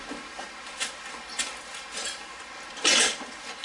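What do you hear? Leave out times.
Irregular knocks, clicks and rattles of hand work on a car's front end: plastic trim and metal being handled around the bumper, grille and headlight.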